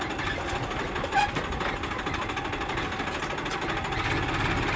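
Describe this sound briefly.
Farmtrac 60 tractor's diesel engine heard from the driver's seat as the tractor drives along the road.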